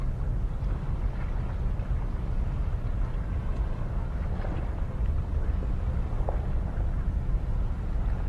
Molo, Punto Franco Nord, Trieste, Italy - at ground level
with ears (mics) close to the dock in massive white stones